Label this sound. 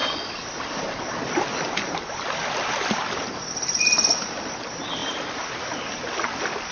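water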